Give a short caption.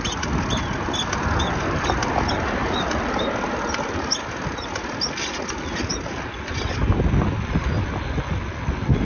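Bicycle riding noise: irregular wind and road rumble on the handlebar-mounted microphone, with intermittent short high squeaks.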